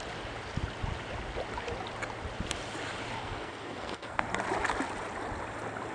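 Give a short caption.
Wind buffeting the microphone in short low thumps over a steady wash of gentle waves and trickling shallow water, with a few faint short chirps.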